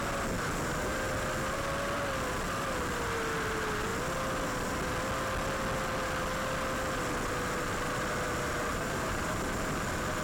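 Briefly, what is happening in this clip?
FPV quadcopter's 3000KV brushless motors and propellers whining in flight, the pitch wavering up and down with throttle, over a heavy rush of wind noise on the microphone.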